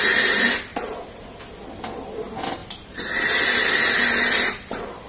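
Airy hissing of breath and air drawn through a Wismec Reux RTA vape tank and blown out as vapour: two long hisses, each about a second and a half, the second starting about three seconds in.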